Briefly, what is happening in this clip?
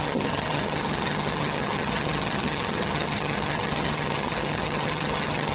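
An engine running steadily.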